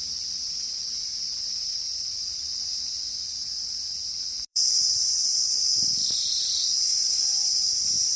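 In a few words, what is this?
cricket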